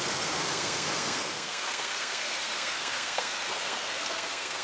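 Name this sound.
stream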